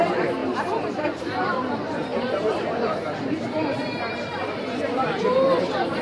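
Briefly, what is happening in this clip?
A crowd of people talking and arguing over one another, many voices at once, none of them clear.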